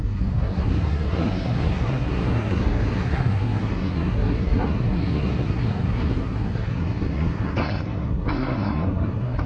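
Loud, steady wind rushing and buffeting over the camera's microphone from the speed of a speedriding descent on skis under a small wing.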